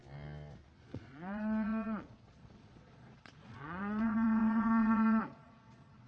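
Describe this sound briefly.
Cows mooing: three loud moos.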